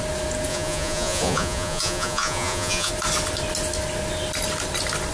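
Scattered small clicks and scrapes of a small screwdriver working the screw terminals of a wiring fitting as wires are fastened in, over a faint steady tone.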